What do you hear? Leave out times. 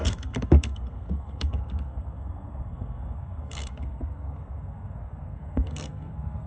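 Irregular metallic clicks and knocks from hand tools and metal parts being handled during work on a lawn mower starter, over a low rumble.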